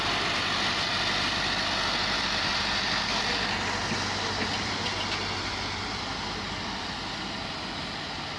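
Passenger train coaches rolling past at walking-to-running pace: a steady rumble and wheel-on-rail noise with a couple of light clicks near the middle, slowly getting quieter as the train pulls away.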